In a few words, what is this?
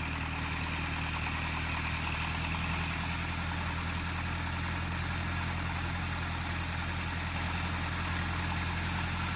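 boat engine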